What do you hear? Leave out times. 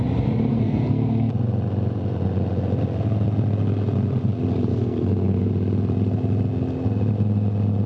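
Motorcycle engine running close by, its revs rising and falling, with a steady low hum beneath.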